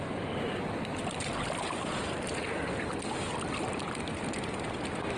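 Flowing river water, a steady rushing hiss, with scattered small splashes and ticks while a hooked rainbow trout is brought in at the bank.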